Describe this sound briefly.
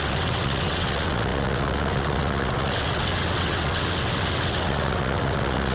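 Oliver 1955 tractor engine running steadily under heavy load, driving a Mathews MC180 stalk chopper as it shreds corn stalks.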